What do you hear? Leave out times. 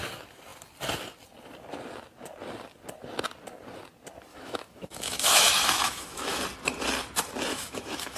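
Soft, snowy white ice being bitten and chewed, many irregular crunches one after another.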